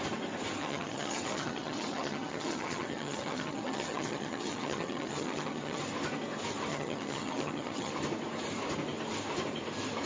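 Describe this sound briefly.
Old Hashimoto sheetfed offset printing press running, a steady, evenly repeating mechanical clatter as it feeds and prints sheets.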